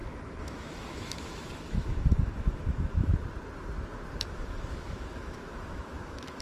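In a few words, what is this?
wind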